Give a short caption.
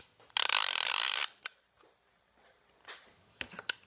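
Fishing reel's click-and-pawl ratchet buzzing as a 3D-printed plastic spool is spun by hand, in repeated spins. There are two longer runs early on.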